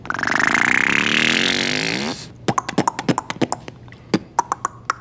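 Beatboxing mouth sounds: a buzzing tone held for about two seconds and rising in pitch, then a quick, irregular run of sharp clicks and pops.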